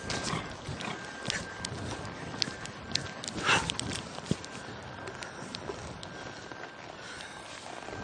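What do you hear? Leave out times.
A ridden horse's hooves striking the dirt of an arena in uneven footfalls.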